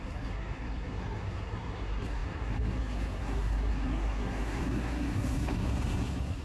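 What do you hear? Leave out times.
Street noise.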